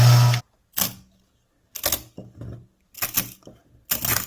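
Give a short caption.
Cordless screwdriver running steadily, spinning the brass oil can with sand inside to scour out lime.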